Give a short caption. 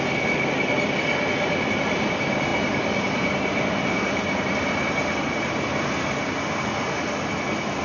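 Steel coil slitting line running: sheet steel paying off the coil through the rollers and slitter, a loud, steady machine noise with a steady high whine over it.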